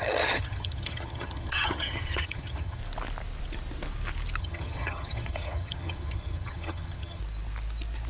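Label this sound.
slurping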